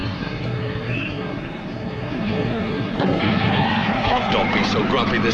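City street traffic noise, then a single sharp thud about three seconds in, a taxi door being shut. After it comes a steady low engine hum from inside the moving cab.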